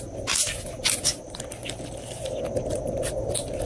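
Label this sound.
slime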